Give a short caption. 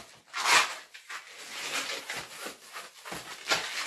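Latex 260 modelling balloon squeaking and rubbing as it is squeezed and twisted into bubbles and pinch twists, in spells broken by brief pauses.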